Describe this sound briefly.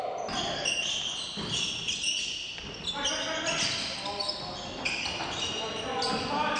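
Indoor basketball game: sneakers squeaking on the hardwood court and the ball bouncing.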